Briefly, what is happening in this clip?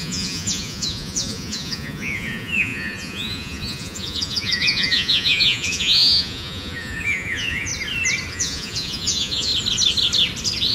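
Songbirds singing.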